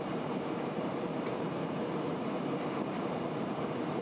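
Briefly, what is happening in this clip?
Steady cabin noise inside an Airbus A319 airliner in flight.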